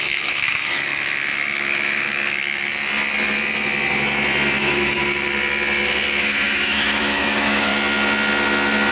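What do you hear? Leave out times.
Woodmaster planer/moulder and its dust collector running steadily while milling crown moulding, a loud continuous machine hum with a hiss of cutting and suction.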